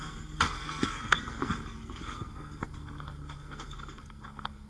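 Clunks and knocks of a firefighter's gear and footsteps moving through debris: a few sharp hits in the first second and a half, then lighter scuffs and ticks, over a steady low hum.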